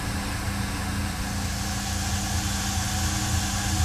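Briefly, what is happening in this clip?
Tormach PCNC 440 CNC mill running with a steady hum and hiss.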